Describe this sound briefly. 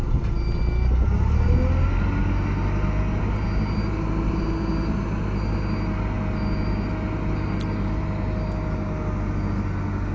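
LPG forklift engine running.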